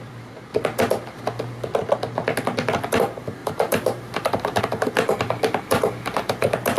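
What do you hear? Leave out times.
Typing on a retro typewriter-style keyboard with round keycaps, a run of quick key clicks. A few scattered keystrokes come first.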